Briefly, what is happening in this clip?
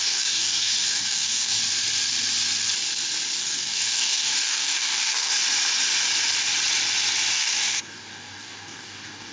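Chopped onion and squid rings sizzling in hot olive oil in a frying pan, stirred with a spatula.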